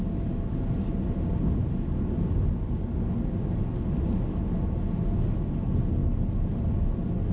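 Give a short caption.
Hyundai Veloster Turbo driving at steady speed on a highway: a continuous low rumble of engine and road noise that does not change.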